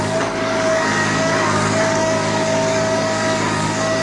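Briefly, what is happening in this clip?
TYM T264 subcompact tractor's three-cylinder diesel running under load as its loader grapple digs into dirt and roots.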